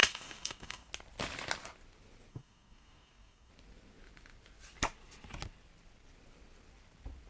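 Foil wrapper of a Pokémon card booster pack crinkling for about two seconds as the cards are pulled out, followed by a few faint taps and shuffles of the cards being handled.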